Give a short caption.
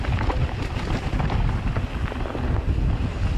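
Wind buffeting the microphone over a constant low rumble, with frequent sharp knocks and rattles from a bike being ridden fast over a rough trail.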